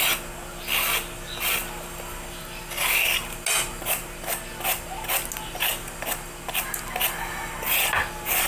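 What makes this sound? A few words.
vegetable peeler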